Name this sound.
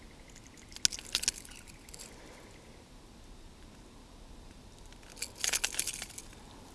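fishing pliers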